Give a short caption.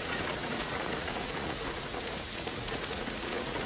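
Steady rain pattering on a window.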